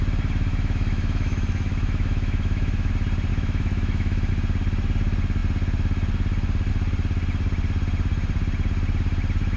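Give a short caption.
Yamaha Cygnus scooter's single-cylinder engine idling steadily while stopped at a light, with no revving.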